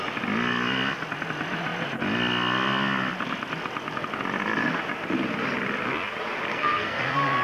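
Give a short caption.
Yamaha PW50 minibike's small two-stroke engine revving up and down in short bursts as it works through a muddy puddle.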